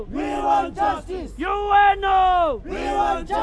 Leh - Ladak - Inde
Dans l'une des rues principales du centre ville, je croise une manifestation revendiquant le Tibet Libre !" (Free Tibet !)
Fostex FR2 + AudioTechnica AT825
Leh District, Ladakh, India, 10 May 2008, ~12:00